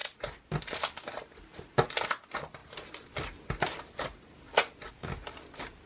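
Thick silver glue-and-borax slime squeezed and kneaded by hand, giving off irregular crackling clicks.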